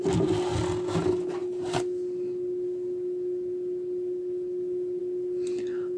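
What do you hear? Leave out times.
A steady hum at one constant pitch.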